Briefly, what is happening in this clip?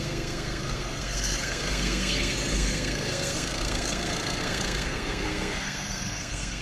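Go-kart motor running under the driver's seat, its pitch rising and falling over and over as the kart speeds up and slows through the corners, with other karts running close by.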